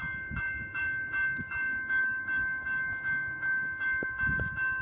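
Railroad crossing bell ringing steadily, about three dings a second, at a crossing that is malfunctioning. Two sharp knocks come a little after four seconds in.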